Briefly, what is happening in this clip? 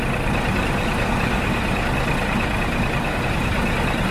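Heavy truck engine running with a steady hiss.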